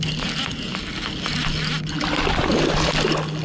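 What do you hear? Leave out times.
A hooked fish splashing at the water's surface beside the boat while it is reeled in on a baitcasting reel, with scattered clicks and short splashes.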